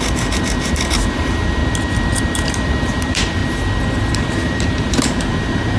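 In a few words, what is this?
pen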